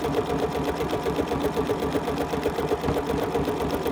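Bernina sewing machine running steadily, stitching a zigzag applique stitch, its needle mechanism clattering in a fast, even rhythm.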